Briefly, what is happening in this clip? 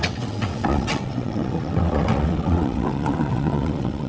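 McNeilus rear-loader garbage truck collecting recycling. Plastic carts are tipped into the hopper with clattering knocks over the diesel idle.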